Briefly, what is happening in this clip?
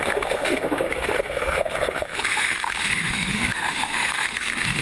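Water rushing and splashing around a camera held at the waterline under a moving sailboat's hull.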